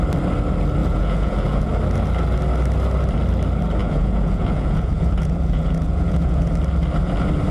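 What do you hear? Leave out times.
Race truck engine running hard at racing speed, picked up loud by an onboard camera, its pitch repeatedly rising and falling as the truck laps the oval.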